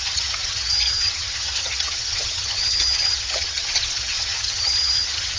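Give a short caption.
Night outdoor ambience.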